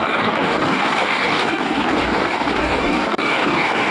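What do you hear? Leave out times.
Electric ride-on toy tractor driving, its motor whining steadily over the crackle and rattle of plastic wheels rolling on a dirt and straw floor.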